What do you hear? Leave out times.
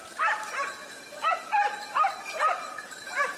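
A pack of hunting dogs baying during a wild boar drive: many short, pitched calls from several dogs overlap and repeat without a break, the sign of the hounds on a boar's scent or chasing it through the cover.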